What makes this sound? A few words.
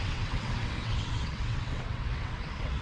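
RC car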